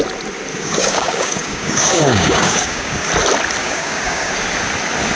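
Creek water lapping and sloshing against an inflatable river tube, with a louder swishing splash a little over one and a half seconds in.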